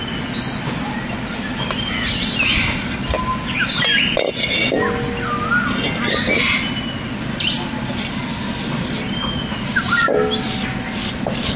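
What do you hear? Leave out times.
A blackened metal pan being scrubbed by hand over a wood fire: irregular scraping and clicking strokes.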